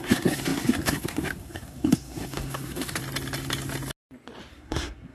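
Dirt and small stones crunching and scraping as soil is filled in by hand, over a steady low mechanical hum. Both cut off suddenly about four seconds in, and after that there are only a couple of soft knocks.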